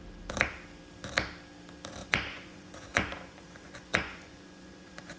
Sound effects > Human sounds and actions
FOODCook onion chop two MPA FCS2
onion chop two
chop, onion, kitchen